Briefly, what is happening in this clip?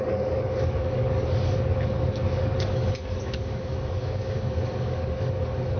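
060-EA electric locomotive running under power, heard in the cab: a steady humming tone over a low rumble.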